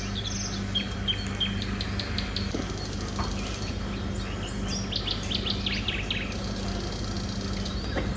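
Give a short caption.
Birds chirping and trilling faintly, in short quick runs of notes, over a steady low hum.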